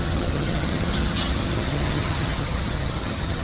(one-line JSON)
{"title": "Jhongshan Rd., Rueisuei Township - Street corner", "date": "2014-10-08 16:05:00", "description": "Traffic Sound, Children", "latitude": "23.50", "longitude": "121.38", "altitude": "103", "timezone": "Asia/Taipei"}